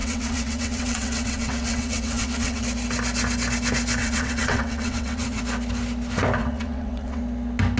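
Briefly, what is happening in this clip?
Boiled potato being grated on a handheld stainless steel grater, a long run of fast rasping scrapes.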